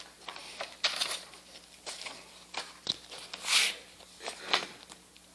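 Paper rustling and hymnal pages being turned, among scattered shuffles and clicks, with a sharp knock about two and a half seconds in.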